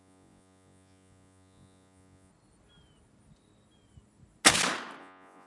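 A single muzzleloader rifle shot near the end: one sharp, loud report followed by a rolling echo that fades away over about a second.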